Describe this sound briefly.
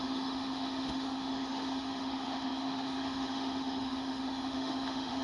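Tractor-driven thresher running steadily while pearl millet ear heads are fed into it: a continuous loud mechanical drone with one strong steady hum, the engine held at constant speed under the threshing load.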